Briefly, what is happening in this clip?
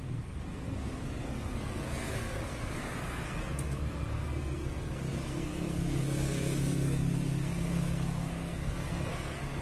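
Street traffic: a steady wash of car engines and tyre noise.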